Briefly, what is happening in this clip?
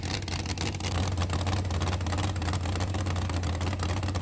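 V8 drag-car engine running.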